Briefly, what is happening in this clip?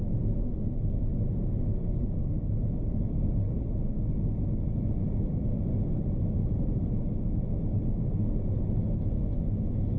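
Log truck's diesel engine and drivetrain rumbling steadily, heard from inside the cab while it drives along a dirt road.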